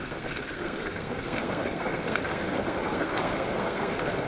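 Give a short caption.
Mountain bike riding down dusty dirt singletrack: steady noise of knobby tyres rolling over dirt and rocks, mixed with wind on the microphone, and scattered small rattles and clicks from the bike.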